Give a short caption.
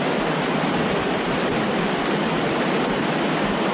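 Fast-flowing mountain trout stream rushing steadily over a shallow rocky riffle.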